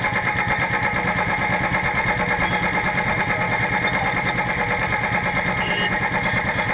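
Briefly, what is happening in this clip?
Royal Enfield single-cylinder four-stroke motorcycle engine running steadily at low riding speed in traffic, heard close from a camera mounted on the bike.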